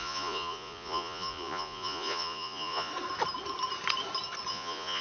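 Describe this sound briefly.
Sheep bells ringing and clinking continually as the flock moves.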